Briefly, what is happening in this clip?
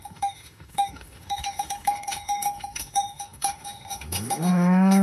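Cowbells clanking irregularly as the cows move about.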